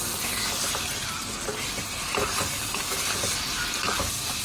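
Goat meat pieces sizzling in hot oil with spices in a frying pan while a spatula stirs them, with a few sharp scrapes and knocks of the spatula against the pan. This is the meat being fried down with turmeric and chilli powder.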